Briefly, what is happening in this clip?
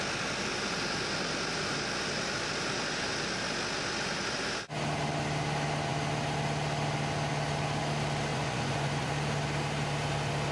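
Airliner cabin noise on descent to land: a loud, steady rush of jet engines and airflow with a low hum.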